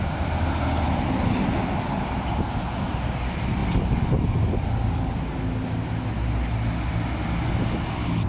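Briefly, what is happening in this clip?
Steady traffic on a busy multi-lane road: cars and box trucks passing close by, a continuous mix of engine rumble and tyre noise that swells several times as vehicles go past.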